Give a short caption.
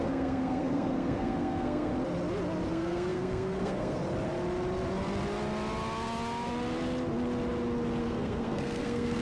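Kawasaki Versys 650's parallel-twin engine cruising at highway speed under heavy wind rush.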